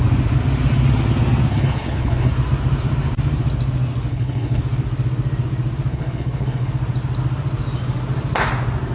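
Steady low mechanical rumble, with a single sharp click about eight and a half seconds in.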